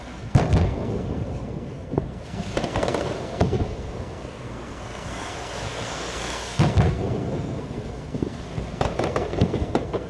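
Aerial firework shells bursting. Deep booms come about a second in and again near seven seconds, with clusters of sharper bangs around three seconds and near the end, each trailing off in a rumble.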